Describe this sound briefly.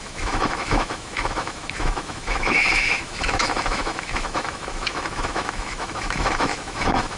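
Footsteps of a hillwalker climbing steep rocky ground: boots scuffing and knocking on stones and heather at an irregular pace, with a few sharper knocks.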